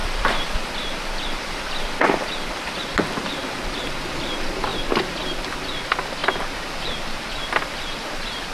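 Hand tools striking stone and earth in irregular sharp knocks, roughly one a second, with the loudest two about a third of the way in. A faint high chirp repeats about two to three times a second behind them.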